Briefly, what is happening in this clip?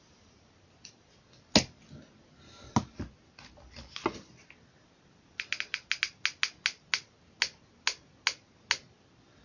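Sharp clicks from a hot glue gun's trigger being squeezed, most likely, while glue is fed onto a card model. A few single clicks come first.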